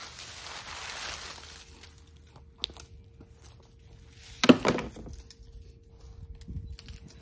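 Dry leaves and dead stalks rustling as they are pulled by gloved hands from a gravel garden bed, then a few scattered footsteps and one loud thump about four and a half seconds in.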